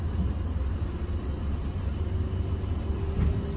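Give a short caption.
Mercedes-Benz OH 1626 bus running on the road.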